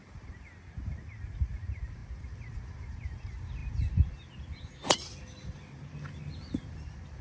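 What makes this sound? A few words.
golf shot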